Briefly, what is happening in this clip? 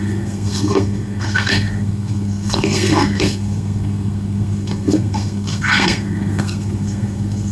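Postcards handled one by one off a stack: faint, short taps and slides of card against card at irregular intervals, over a steady low electrical hum.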